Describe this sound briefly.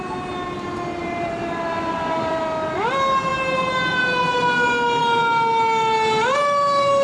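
Two fire engine sirens. First a siren wails up and down over traffic noise.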